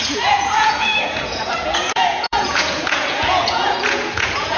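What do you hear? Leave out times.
Basketball being dribbled on a gym floor, its bounces echoing in a large hall, with players' voices calling out throughout.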